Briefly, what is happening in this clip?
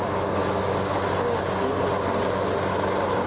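Helicopter hovering: a loud, steady drone of rotor and engine.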